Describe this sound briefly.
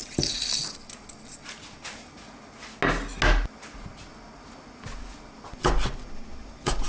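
Dried shiitake mushrooms swished by hand in a glass jar of water.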